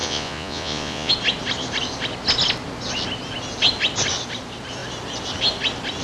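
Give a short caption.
Birds giving short, sharp calls in quick series, again and again, over a steady low hum.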